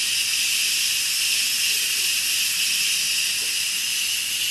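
Instant Pot electric pressure cooker venting steam through its pressure release valve in a steady, high hiss: a quick release of pressure after cooking, before the lid is safe to open.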